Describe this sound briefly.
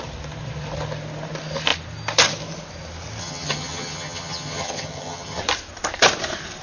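Skateboards on concrete: wheels rolling, with about a dozen sharp clacks of decks popping, landing and slapping down.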